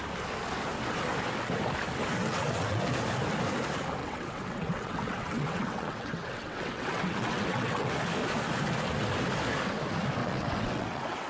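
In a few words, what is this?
water and wind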